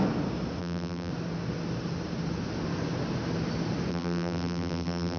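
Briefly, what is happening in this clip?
PC400 crawler excavator moving over a ship's steel ramp: a steady heavy engine drone over a grinding rumble.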